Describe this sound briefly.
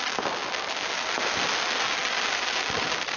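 Fireworks going off: a dense, continuous crackling hiss of golden sparkling shells.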